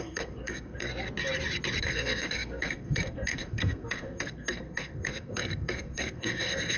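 Stainless steel chopsticks clicking and scraping against a dish while stirring wasabi into soy sauce, about four sharp clicks a second with a rubbing sound between them.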